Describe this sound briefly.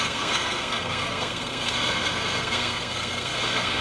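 MIG welding arc burning steadily on steel plate, an unbroken crackle and sizzle as the bead is run in one continuous pass.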